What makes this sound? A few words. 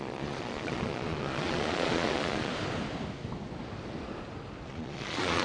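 surf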